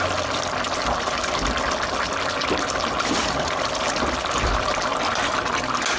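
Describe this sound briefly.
Pot of stew chicken simmering on the stove, a steady bubbling hiss.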